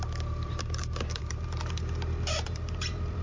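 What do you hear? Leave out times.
Engine-driven hydraulic log splitter running steadily as its ram forces a log into the wedge, with the wood cracking and splintering several times as it splits.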